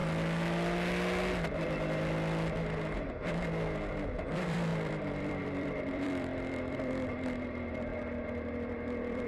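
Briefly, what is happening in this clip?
Porsche 996 GT3 Cup race car's naturally aspirated flat-six at full race pace, heard from inside the cockpit.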